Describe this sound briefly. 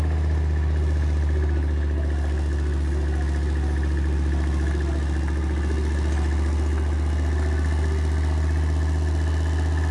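Gepard tank's 37-litre MTU ten-cylinder multi-fuel diesel engine running under heavy load while dragging a tractor-pulling sled: a loud, deep, steady drone.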